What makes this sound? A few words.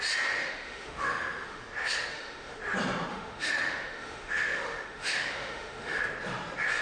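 breathing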